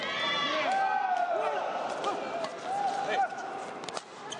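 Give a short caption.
Badminton doubles rally: rackets striking the shuttlecock again and again in quick exchanges.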